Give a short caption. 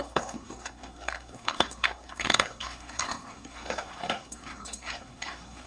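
Dogs crunching ice cubes: a run of short, sharp crunches and clicks.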